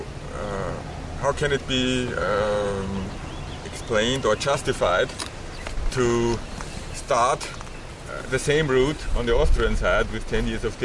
devinska nova ves, near VW logistics center
environmental and civil rights activist indicating the impact of the slovak automotive cluster on the region